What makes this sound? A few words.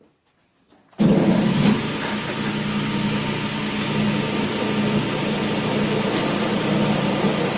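lathe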